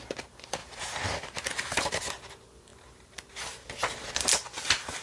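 Paper pages of a paperback picture book being handled and turned: a run of irregular rustles and flaps with light taps.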